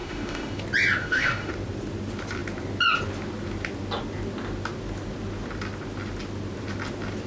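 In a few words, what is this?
parrot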